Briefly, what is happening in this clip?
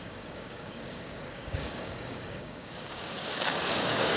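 An insect chirps steadily in even, rapid pulses over a faint background hiss.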